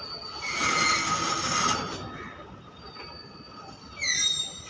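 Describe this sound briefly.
Covered goods wagons of a freight train rolling past, their wheels squealing in steady high tones.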